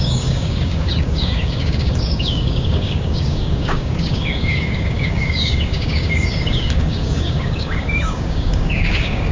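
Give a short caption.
Small birds chirping and singing, with repeated short trills throughout, over a steady low background rumble.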